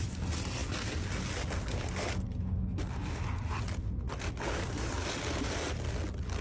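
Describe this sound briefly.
Paper packaging and a bag being handled during an unboxing: uneven rustling, crinkling and scraping with small clicks.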